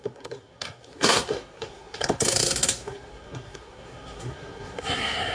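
Knocks and scraping as an Aixun P3208 bench power supply is turned around on a glass tabletop, with the loudest scrape about two and a half seconds in. A fainter squeak with several pitches starts about five seconds in.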